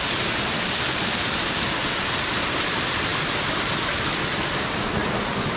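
Small waterfall spilling down a rock face: a loud, steady rush of falling water.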